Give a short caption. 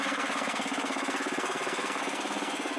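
Degoverned Predator 212 single-cylinder four-stroke engine, fitted with a high-compression head and 18 lb valve springs, running on test.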